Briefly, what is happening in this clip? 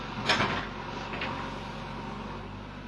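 JCB 3DX backhoe loader's diesel engine running as the backhoe digs, with scattered clanks and scrapes of the bucket in stony soil.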